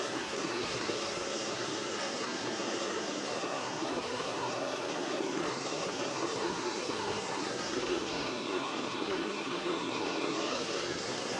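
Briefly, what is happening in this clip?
Heavy rain falling steadily, with a diesel concrete mixer truck engine running underneath.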